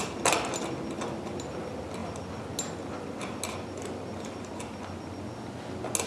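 Small metal hardware clicking and clinking as a bolt and spacer are worked into the steel headrest-adjusting bracket of a Pilates reformer carriage: a few sharp clicks at the start, scattered faint ticks in the middle, and a cluster of clicks near the end.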